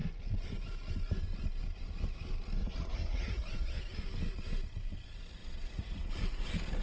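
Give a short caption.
Small electric RC drift car's motor whining as it is driven on asphalt.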